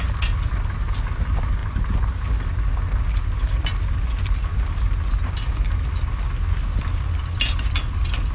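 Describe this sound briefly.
Trace chains and harness clinking and the steel horse plough rattling in irregular clicks as a pair of draught horses pulls it through the soil, over a steady low rumble.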